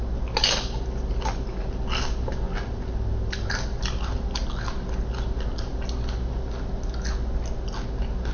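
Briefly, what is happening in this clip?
A person chewing close to the microphone, with crisp crunches at irregular intervals from biting tortilla chips, over a steady low hum.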